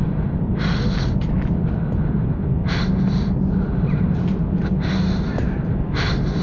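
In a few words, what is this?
breathing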